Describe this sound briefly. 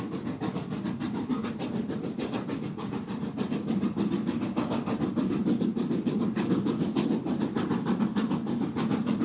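Steam locomotive working a train.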